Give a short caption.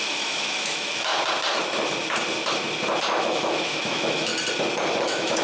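Two metal spatulas chopping and scraping on a steel rolled-ice-cream cold plate.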